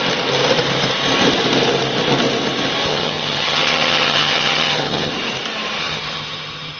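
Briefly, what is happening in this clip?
1980s Gorenje hand mixer (type M202) running steadily with its twin beaters whipping cream, rattling and clicking against a glass bowl.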